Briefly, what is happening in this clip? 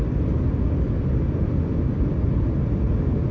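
Steady low rumble in the cabin of an Airbus A350-900 taxiing, its Rolls-Royce Trent XWB engines at low taxi power.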